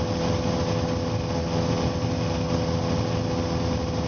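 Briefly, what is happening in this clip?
Cessna 150's Continental O-200 four-cylinder engine and propeller running at a constant setting: a steady drone that holds the same pitch and loudness throughout.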